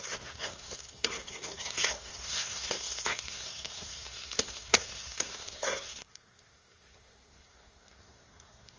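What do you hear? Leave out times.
Snail meat frying and sizzling in a black iron kadai, stirred with a metal spatula that scrapes and clacks against the pan again and again.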